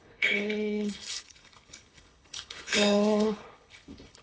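Foil packets of denture cleaning tablets crinkling and tearing as they are pulled open, with scattered small crackles. A woman's voice is heard briefly twice, and these voice sounds are louder than the crinkling.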